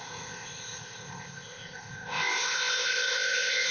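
Mobile crane running with a low pulsing hum, then a bit over two seconds in a loud whine rises in pitch and levels off into a steady high whine as the crane powers up while holding the marble statue.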